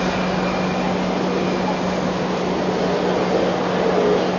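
SMRT C151 metro train standing at the platform just after arriving, its running equipment giving a steady hum: a low steady tone over an even rushing noise.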